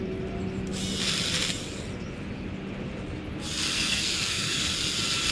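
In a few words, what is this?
power tool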